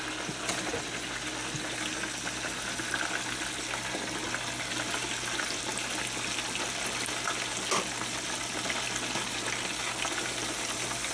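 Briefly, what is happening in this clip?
Chicken pieces deep-frying in hot oil in an open aluminium pressure-cooker pot, a steady sizzle throughout.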